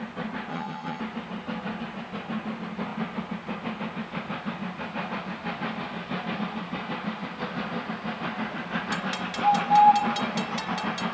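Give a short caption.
Steam locomotive working toward the listener, its exhaust beating in a steady rhythm that slowly grows louder as it nears.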